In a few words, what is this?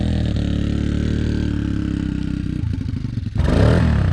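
motorcycle engine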